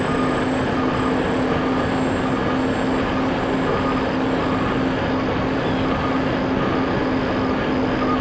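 Electric motors and propellers of a Dynam Skybus DC-3 RC model plane in flight, heard from its onboard FPV camera. A steady hum at constant pitch sits over rushing air noise, with a faint higher tone that cuts in and out about once a second.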